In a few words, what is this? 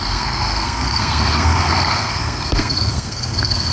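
outdoor ambience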